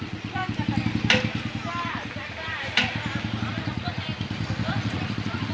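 An engine running steadily with a fast, even low throb, under faint voices talking. Two sharp clicks, about one and three seconds in.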